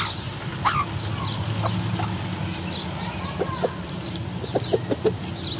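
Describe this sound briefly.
A small flock of hens and a rooster clucking softly while they forage.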